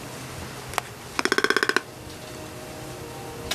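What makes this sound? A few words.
toucan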